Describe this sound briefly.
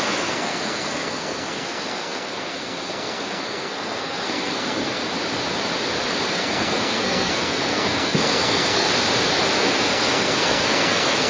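Heavy storm surf: large waves breaking against a concrete pier in a continuous, steady rush of churning water.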